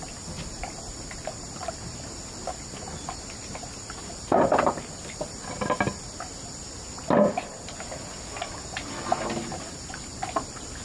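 Steady insect chorus, with three louder knocks about four and a half, five and a half and seven seconds in.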